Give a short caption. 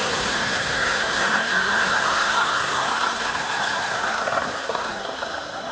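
Homemade table saw running while a pine block is fed across the blade.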